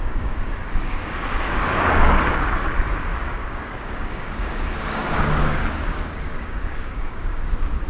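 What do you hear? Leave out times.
Clicks and rustling of a deflated air mattress being handled.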